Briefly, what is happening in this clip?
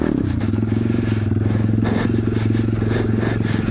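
A pit bike's YX 180cc single-cylinder four-stroke engine running while being ridden, its pitch rising and falling a little with the throttle.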